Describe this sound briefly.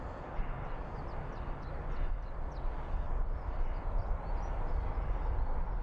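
An Airbus A320-214's CFM56 turbofan engines running at low taxi thrust as the airliner turns onto the runway to line up: a steady, loud rumble.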